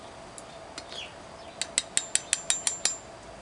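Metal spoon clinking against a metal cook pot of coffee: a quick run of about nine light taps in just over a second, starting about one and a half seconds in, one of them ringing briefly.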